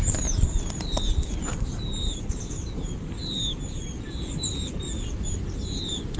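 Small birds chirping in the background: short, high chirps that dip slightly in pitch, about two a second, over a low steady room hum.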